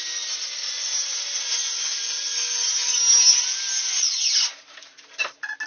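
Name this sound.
circular saw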